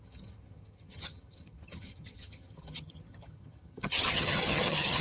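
A few faint knocks, then a handheld power tool starts about four seconds in and runs loudly and steadily against the blockwork.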